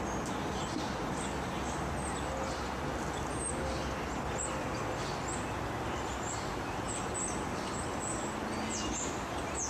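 Small birds chirping: scattered short, high chirps that come more often near the end, over a steady background hiss.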